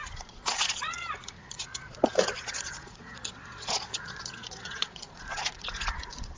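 Crow cawing: two short arched calls in quick succession near the start. Scattered sharp crackling and rustling clicks run through the rest.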